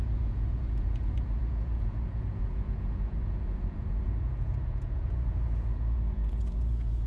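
Inside the cabin of a Renault Laguna III 2.0 dCi at motorway speed: the four-cylinder diesel engine drones steadily under road rumble, the engine not yet fully warm.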